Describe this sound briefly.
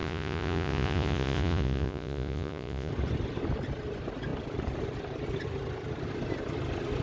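John Deere tractor's diesel engine running steadily as the tractor is driven across a ploughed field, heard from the driver's seat.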